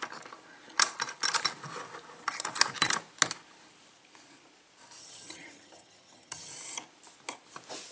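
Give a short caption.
Small metallic clicks, knocks and scrapes of a brass Kwikset lock cylinder being handled and clamped into a small bench vise, metal against the vise's metal jaws.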